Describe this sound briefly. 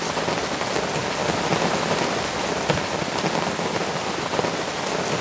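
Steady rain falling, with scattered individual drops striking a surface.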